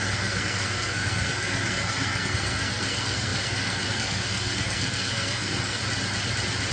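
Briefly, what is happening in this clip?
Small battery-powered electric motor driving a crankshaft and spinning rubber-tyred flywheels, a steady mechanical hum.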